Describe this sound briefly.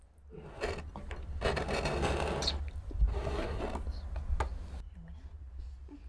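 Sauce dripping and splashing as stuffed peppers are ladled from a wok into a ceramic bowl with a wooden spoon, with small knocks and clicks.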